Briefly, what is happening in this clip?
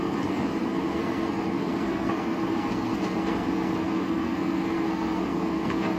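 JCB 3DX backhoe loader's diesel engine running steadily as the backhoe digs, a constant drone that holds one pitch throughout.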